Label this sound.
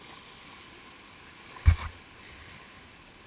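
whitewater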